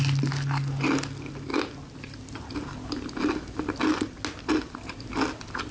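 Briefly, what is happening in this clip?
Close-up crunching and chewing of a crisp folded waffle shell filled with fresh raspberries and cream.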